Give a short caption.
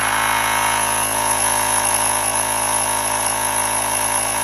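GHHKUD portable tire inflator's small air compressor running steadily as it pumps up a car tire set to 35 PSI.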